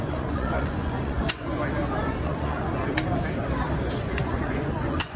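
Four sharp mechanical clicks from a prototype air rifle's action as it is worked while shouldered. They come at uneven intervals, the second and the last the loudest, over the chatter of a crowded hall.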